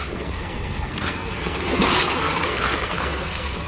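Small sea waves lapping and washing against shoreline rocks, with a louder wash about one and a half seconds in, over a steady low rumble.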